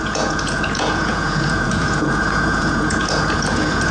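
Silicone spatula stirring beaten eggs with chunks of potato, leek and cheese in a glass bowl: soft wet squelching with a few light taps of the spatula against the glass.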